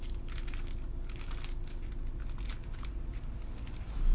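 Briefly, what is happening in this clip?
City bus engine heard from inside the cabin, idling with scattered clicks and rattles.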